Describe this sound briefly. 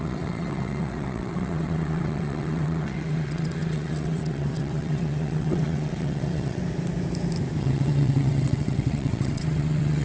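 Steady hum of a motor vehicle engine running.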